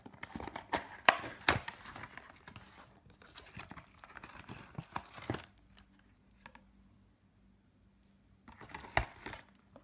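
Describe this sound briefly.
Cardboard boxes and paper packing in a cosmetics box being handled: crinkling and rustling in bursts, with a few sharp taps and short quiet pauses.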